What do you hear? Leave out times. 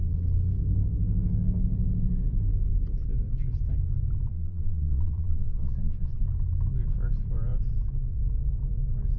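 Vehicle engine droning under load on an uphill climb, heard from inside the cab over steady road rumble.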